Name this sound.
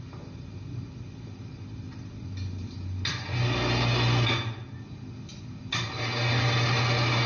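electric hoist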